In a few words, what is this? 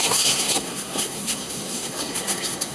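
paper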